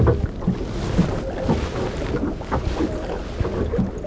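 Choppy sea water slapping irregularly against the hull of a small wooden boat, with wind buffeting the microphone.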